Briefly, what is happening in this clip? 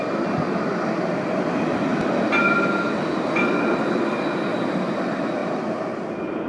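Alstom Citadis tram passing close by on a city street: a steady rolling hum that slowly grows louder.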